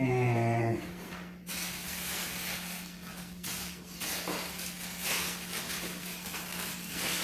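Plastic bag crinkling and the folded hoop skirt's fabric rustling as they are handled together. It comes in about one and a half seconds in as a continuous rustle with many small crackles.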